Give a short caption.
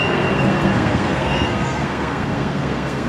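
Road traffic passing on a busy city street.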